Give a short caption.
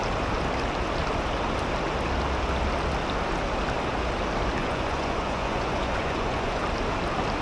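Shallow river babbling steadily over stones and pebbles, a continuous rush of water through a rocky riffle.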